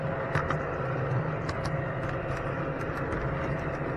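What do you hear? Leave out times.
Large O scale model train running on its track, heard from a car in the train: a steady rolling rumble and hum with scattered sharp clicks.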